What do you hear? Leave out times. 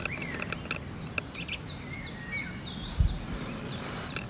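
Birds singing, with runs of quick falling chirps repeated many times over a steady outdoor hiss.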